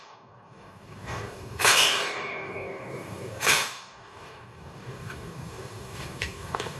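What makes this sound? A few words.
airsoft pistol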